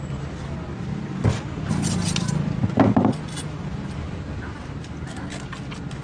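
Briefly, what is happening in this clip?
Knife and metal tools at work on a giant ocean sunfish.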